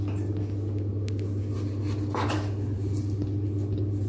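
Chef's knife slicing figs on a bamboo cutting board: a few soft taps and scrapes of the blade on the wood, the loudest about two and a half seconds in, over a steady low hum.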